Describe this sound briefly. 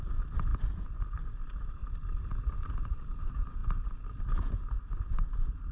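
Mountain bike rolling fast down a dirt singletrack: heavy wind rumble on the microphone, with frequent clatters and knocks from the bike over bumps and a steady high hum.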